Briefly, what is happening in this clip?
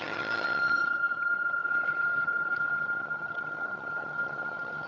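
Lake water lapping and splashing.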